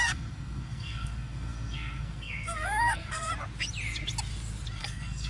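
Short squeaky calls from a macaque, rising and falling in pitch: a brief one at the very start and a longer one about three seconds in.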